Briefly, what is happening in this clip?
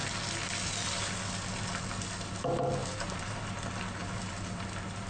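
Beaten egg mixture sizzling in hot oil in an electric grill pan just after being poured in.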